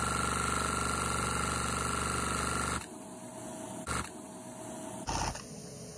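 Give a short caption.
LEGO vacuum engine running: a steady mechanical drone with a low hum and a high whine.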